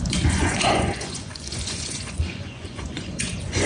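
Close-up eating sounds: fingers squeezing and mixing rice with curry on a steel plate, along with chewing and mouth sounds. A few sharp clicks stand out in the first second and another just before the end.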